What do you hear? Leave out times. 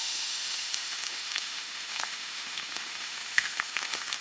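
New York strip steak sizzling fat cap down in a cast iron skillet as the fat renders out: a steady, quiet hiss with scattered small pops and crackles.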